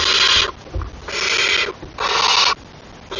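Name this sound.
barn owl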